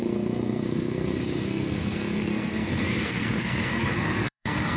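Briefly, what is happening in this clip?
Passenger train passing with a steady rumble.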